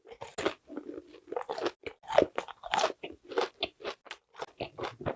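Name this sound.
chewing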